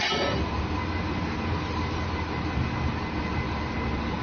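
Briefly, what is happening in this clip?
A wheel loader's diesel engine running steadily.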